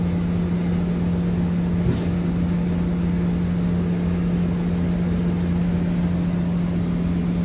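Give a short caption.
Scania R450's 13-litre inline-six diesel idling steadily at an even pitch.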